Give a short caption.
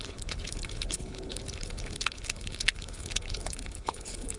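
Close-miked eating: a person chewing a mouthful of biryani, with many quick, sharp wet clicks and crackles from the mouth and the rice.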